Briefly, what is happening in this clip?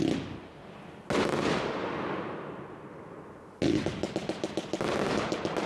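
Fireworks display.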